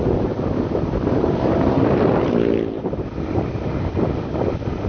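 Wind rushing over the microphone along with a motorcycle running on the move, with a short pitched tone about two and a half seconds in.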